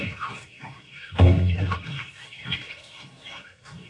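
A flock of young chickens cheeping and clucking, with many short calls overlapping. A brief low thud about one and a half seconds in is the loudest moment.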